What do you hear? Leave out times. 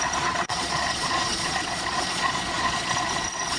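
Pillar drill running steadily with a whine, its bit cutting into a metal casting.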